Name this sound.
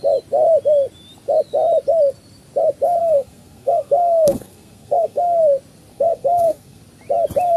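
dove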